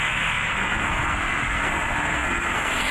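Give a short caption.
Scania tour coach's diesel engine running as the bus rolls slowly past at close range, a steady engine rumble and road noise.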